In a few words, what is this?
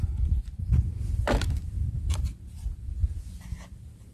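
cordless drill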